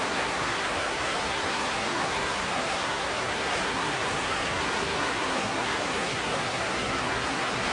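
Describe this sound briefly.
Steady rush of airflow over an externally mounted GoPro on a Diamond DA20 light aircraft in cruise flight, at an even level, with a faint low drone underneath.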